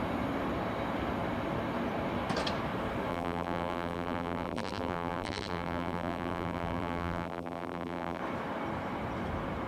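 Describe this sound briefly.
A train passing on the main line, with steady running noise and the wheels clicking over the track. A few single clicks come early.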